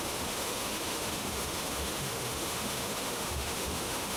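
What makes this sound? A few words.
thunderstorm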